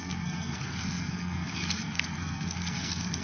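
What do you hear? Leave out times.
Combine harvester running steadily as it cuts wheat: a constant low engine drone, with scattered crackles over it.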